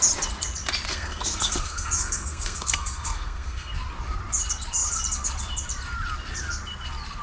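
Small birds chirping in several bursts of rapid high trills, with short repeated high whistled notes between them, over a steady low rumble.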